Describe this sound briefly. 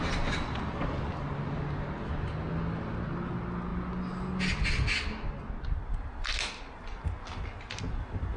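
Outdoor neighbourhood street ambience: a steady low engine hum for most of the stretch.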